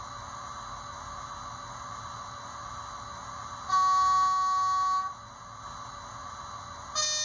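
Sound decoder of a Märklin HO-scale Railjet Taurus model locomotive sounding its horn: a loud blast about a second and a half long near the middle, then a short, higher toot of the switching horn near the end, over a steady hum.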